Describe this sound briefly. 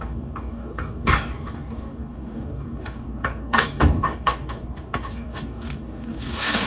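Kitchen work sounds: pans, utensils and dishes knocking and clattering at irregular intervals over a steady low hum.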